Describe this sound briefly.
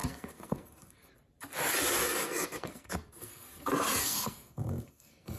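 Cardboard box flaps being pulled open and pushed aside: a run of small knocks and taps.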